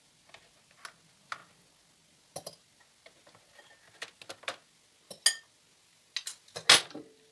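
Scattered light clicks, taps and scrapes of a metal knife and spoon against a plastic egg-cooker container and a ceramic bowl as cooked eggs are lifted out; the loudest knock comes about six and a half seconds in, followed by a brief ring.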